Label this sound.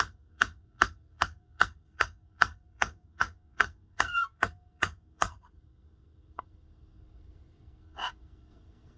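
knife blade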